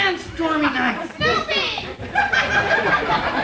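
A man performing a comic piece on stage, his voice pitched high and sliding up and down in exaggerated character voices.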